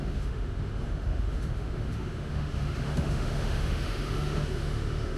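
City street traffic: a motor vehicle's engine running with a steady low hum, and a swell of tyre and road noise about halfway through as a vehicle passes.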